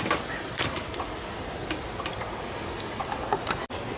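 A few small sharp clicks and taps from hands handling plastic XT60 connectors and their leads, the loudest just under a second in and again near the end.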